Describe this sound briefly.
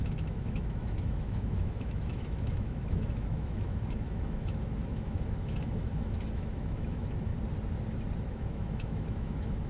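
Car driving, with steady engine and road rumble and small rattles throughout.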